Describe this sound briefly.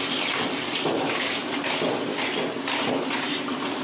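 Handheld grooming-tub shower head spraying water through a dog's wet, curly coat to rinse out the shampoo: a steady hiss of running water.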